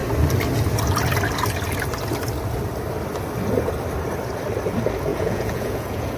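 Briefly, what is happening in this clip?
Shallow seawater trickling and washing over rocks in a tide pool at low tide: a steady watery rush with scattered faint clicks.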